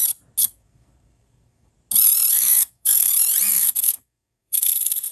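Tiny DC motor whining through a 3D-printed half spur gear in short stop-start runs as its wires are touched to a battery, tilting the model dump truck's bed. A brief burst and a blip come first, then three runs of about a second or less.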